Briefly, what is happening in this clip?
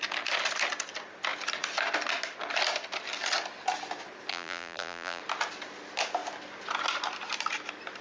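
Stiff clear plastic blister packaging being handled and pried open, giving irregular sharp crackles and clicks.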